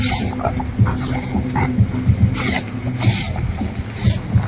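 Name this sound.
dog and sprinkler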